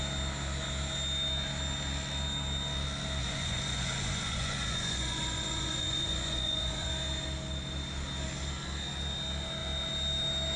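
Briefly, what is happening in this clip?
Electric Mikado Logo 600 RC helicopter spooling up.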